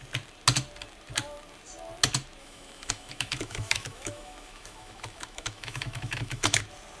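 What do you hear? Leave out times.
Typing on a computer keyboard.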